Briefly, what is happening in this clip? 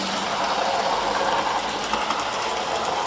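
N gauge model tank locomotive running along the track pulling coaches: the small electric motor whirring and the wheels clicking over the rail joints, louder at times as the train comes close.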